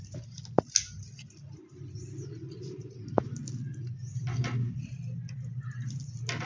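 Close-miked eating sounds: chewing and soft mouth smacks as paratha with potato curry is torn by hand and eaten, with two sharp clicks in the first half, over a steady low hum.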